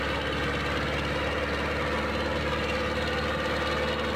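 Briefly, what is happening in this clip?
Powertrac Euro 60 tractor's diesel engine running steadily while pulling a disc harrow through a field.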